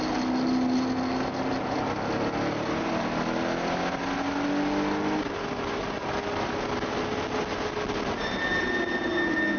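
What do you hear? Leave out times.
1979 Porsche 930 Turbo's air-cooled turbocharged flat-six heard from inside the cabin, pulling hard at speed, its pitch climbing through the gears.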